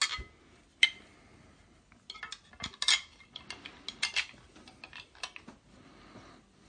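Clicks, knocks and clatter of a rechargeable LED work light's hard plastic stand and metal bracket being handled and fitted together, with one sharp knock about a second in and bursts of rattling around three and four seconds in.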